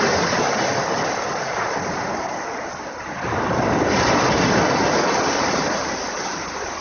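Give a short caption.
Small waves breaking and washing up a sandy beach.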